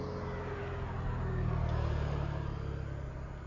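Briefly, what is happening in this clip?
Road traffic passing.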